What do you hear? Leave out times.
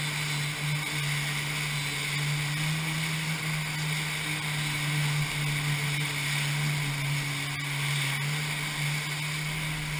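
Kawasaki personal watercraft (jet ski) engine running under throttle, heard from on board over a constant rush of water.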